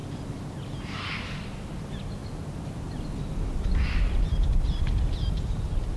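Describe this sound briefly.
Outdoor ambience.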